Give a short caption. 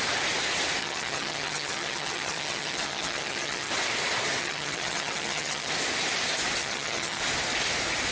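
Steady heavy rain falling, an even hiss throughout.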